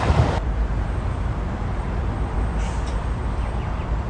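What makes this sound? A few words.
truck engine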